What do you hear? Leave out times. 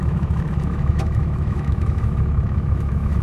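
1995 Cummins 12-valve inline-six turbo diesel heard from inside the cab while driving.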